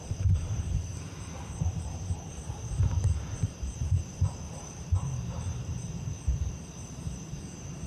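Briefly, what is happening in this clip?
Chorus of night insects trilling steadily at a high pitch, with irregular low thumps underneath.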